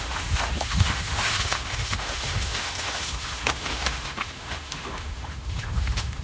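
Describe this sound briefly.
Muddy water splashing and sloshing as a plastic bucket scoops and throws water out of a shallow pool, in many short irregular splashes over a steady low rumble.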